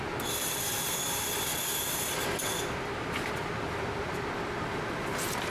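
Electric target retriever at a shooting range running the paper target back along its overhead track: a high, steady whining squeal for about two and a half seconds, with a shorter squeal near the end, over the constant rush of the range's ventilation.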